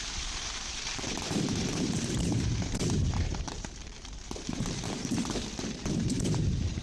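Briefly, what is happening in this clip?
Fireworks display going off in a rapid barrage: many sharp bangs and pops overlapping one another.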